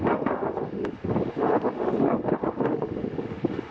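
Wind buffeting the microphone in irregular, loud gusts.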